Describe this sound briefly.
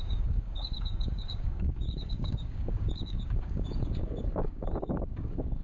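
Steady low rumble of wind buffeting the microphone.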